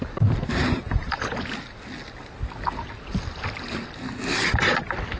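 Scattered knocks, clicks and rustling of handling in an inflatable boat: fishing gear and a landing net being moved about on the rubber hull and floorboard. There is a louder cluster of knocks near the end.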